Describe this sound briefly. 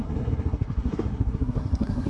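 Sport ATV engine running under throttle while riding a dirt trail, heard from on board, its pitch rising and falling as the rider works the throttle.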